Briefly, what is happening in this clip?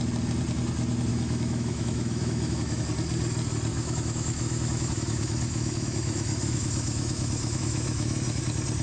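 A 1965 Honda CB160 cafe racer's small parallel-twin engine running steadily through straight pipes, loud and unmuffled.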